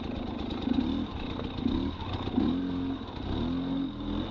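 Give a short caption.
2018 Husqvarna TX300's two-stroke dirt bike engine running under a rider on trail.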